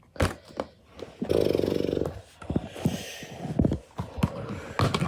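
Scattered knocks and handling noises on a wooden surface, with a short buzzing rattle about one and a half seconds in.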